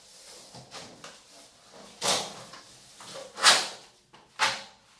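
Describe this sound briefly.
PVC wall cladding panel being handled and pushed into place by hand: a string of sharp knocks and clicks.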